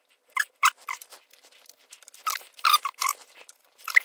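Close handling noise: a series of short crackly rubs and clicks, starting about half a second in, with a denser cluster near the middle and another near the end.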